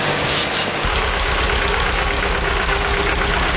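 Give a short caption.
Farmall tractor engine running.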